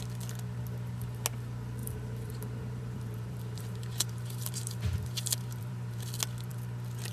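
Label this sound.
tortoise eating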